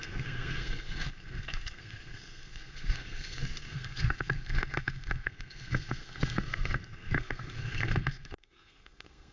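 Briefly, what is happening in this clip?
Mountain bike ridden fast down a dirt trail, heard from a camera on the bike or rider: wind rushing over the microphone, tyres rolling over dirt and the bike rattling.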